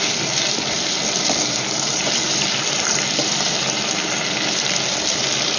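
Omena (small dried fish) frying in oil with onions and tomato in a metal pot, a steady sizzle, with a wooden spoon stirring and scraping through the fish and giving a few faint clicks.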